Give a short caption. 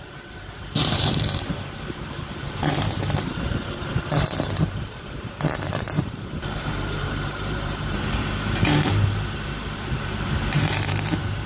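Stick (arc) welding electrode tacking steel rods to a steel frame.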